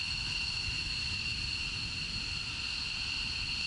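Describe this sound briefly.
F-22 Raptor jet turbines running on the flight line: a steady high two-tone whine over a low rumble.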